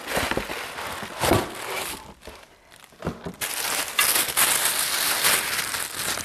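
Cardboard box and white tissue-paper packing rustling as a wrapped watering can is lifted out, with one sharp knock about one and a half seconds in. A little past halfway, the paper settles into steady crinkling as the tissue wrap is handled.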